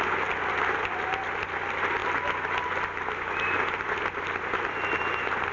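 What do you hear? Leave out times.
Theatre audience applauding steadily, with a few scattered cheers.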